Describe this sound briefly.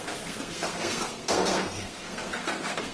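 Ramen shop kitchen din.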